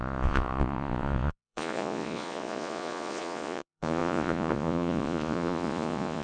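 Steady outdoor noise in three short stretches, each cut off by a brief dropout. The first stretch carries a deep rumble and two sharp clicks.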